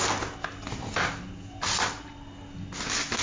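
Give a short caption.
Plastic snack pouches crinkling and rustling as they are handled, in irregular bursts of varying length with a few sharper clicks among them.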